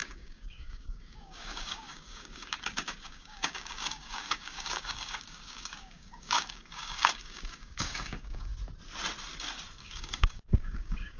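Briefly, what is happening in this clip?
Dried ears of corn being husked and shelled by hand: irregular dry crackling, rustling and scraping as husks are torn and kernels rubbed off the cob.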